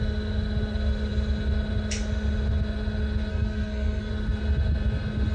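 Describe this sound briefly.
Air-filtration and ventilation fan of a small enclosed smoking room running with a steady hum.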